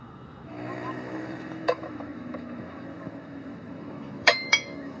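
Heavy steel parts of a truck fifth wheel coupling clinking against each other as they are handled: one clink about two seconds in, then two quick ringing clinks near the end.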